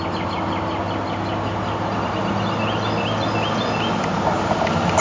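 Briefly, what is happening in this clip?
NJ Transit River Line Stadler GTW diesel railcar approaching, its engine hum growing steadily louder, while a bird chirps in repeated short rising notes.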